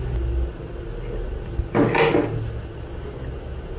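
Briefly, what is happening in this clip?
Stainless-steel chopsticks clinking against a ceramic bowl while noodles are stirred and lifted.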